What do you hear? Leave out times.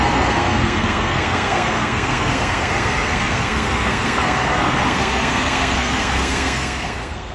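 Steady rolling and traffic noise as a B2-class electric tram runs away along the track.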